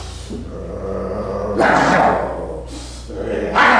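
A man imitating a dog with short, rough barks: a moderate one about two seconds in and a louder one near the end.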